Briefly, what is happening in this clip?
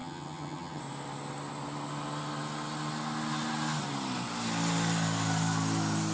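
Mitsubishi Canter dump truck's diesel engine labouring up a steep climb with a load of steel roof tiles.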